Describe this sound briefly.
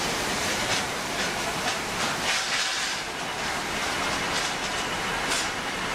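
Textile loop steamer running normally: a steady loud hissing machine noise.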